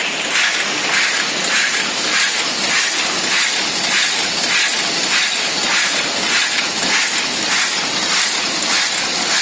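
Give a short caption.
Brauss automatic flatbed die-cutting machine running in production.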